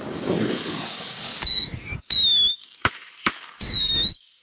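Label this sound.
whistling firework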